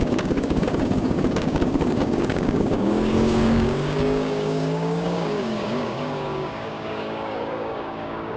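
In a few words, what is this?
race car engine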